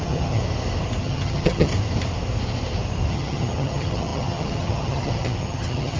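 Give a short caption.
Outdoor night ambience.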